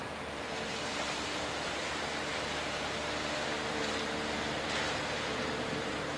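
A large motor yacht under way: a steady engine hum with several constant tones, over a wash of wind and water noise.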